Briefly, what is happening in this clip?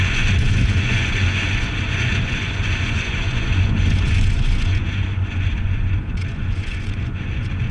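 Wind buffeting a hood-mounted camera's microphone over the rumble of a C6 Corvette's V8 and its tyres on the road.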